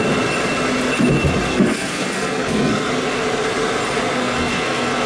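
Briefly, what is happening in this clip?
Stamping press running a progressive deep-drawing die.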